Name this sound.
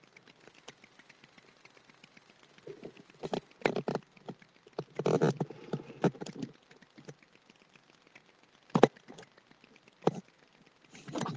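handling noise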